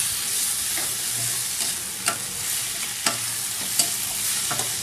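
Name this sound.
stir-frying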